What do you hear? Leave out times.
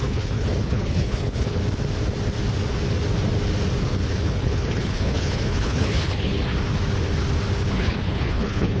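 Motorcycle riding at highway speed.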